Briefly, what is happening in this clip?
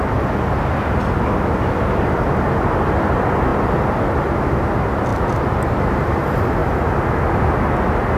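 Steady jet engine noise from an Airbus A321 rolling along the runway.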